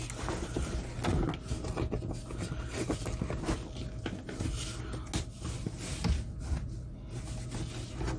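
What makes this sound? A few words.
packaging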